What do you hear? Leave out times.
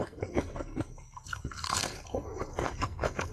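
Close-miked eating: chewing and crunching mouthfuls of rice with dal curry, fried chayote and dry fish, with short clicks of a steel spoon against a wooden plate. A few louder chewing bursts stand out.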